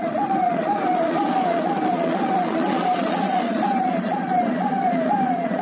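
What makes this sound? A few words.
siren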